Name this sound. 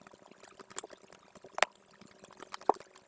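computer mouse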